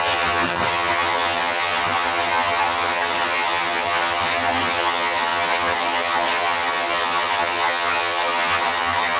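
Small stream of water trickling and splashing over loose stones, a steady sound.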